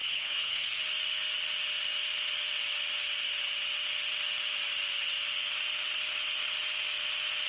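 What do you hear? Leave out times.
Electric angle grinder with a sanding disc running continuously while grinding and shaping a purpleheart wood handle: a steady motor whine under a loud, even hiss of abrasive on wood.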